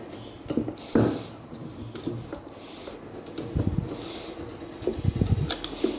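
Hands handling electrical cables and an old round junction box in the void under floorboards: scattered rustling and small clicks, a sharp knock about half a second in, and a few dull thumps later.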